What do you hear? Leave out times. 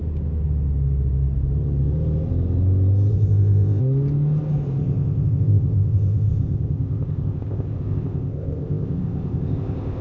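A 1993 Toyota MR2's turbocharged 3S-GTE four-cylinder, heard from inside the cabin over steady road noise.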